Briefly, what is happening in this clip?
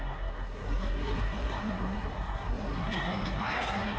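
Freight train of open-top hopper cars crawling past, with a steady low rumble of wheels on rail.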